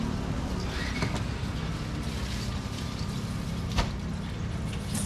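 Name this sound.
engine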